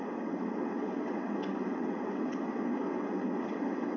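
Steady hiss and rumble of the recording's background noise, as loud as the speech around it, with a few faint clicks.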